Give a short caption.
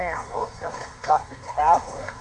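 Speech playing back from a phone's small speaker: a quieter, higher-pitched voice in short phrases, thin and distant next to a voice in the room.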